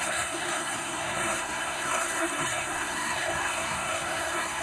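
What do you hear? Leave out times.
Homemade mini drill built around an RS560 DC motor, running at high speed with a steady whine.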